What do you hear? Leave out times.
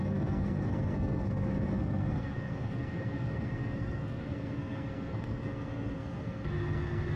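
Passenger train arriving at a station.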